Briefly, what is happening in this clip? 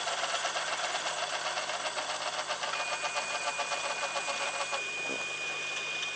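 Turbine of a large-scale Eurocopter EC-120 model helicopter (a Jakadofsky Pro 6000) winding down on the ground with its main rotor slowing, a fast rhythmic mechanical whirr.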